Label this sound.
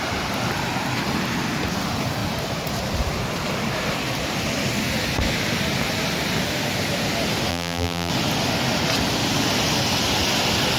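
stream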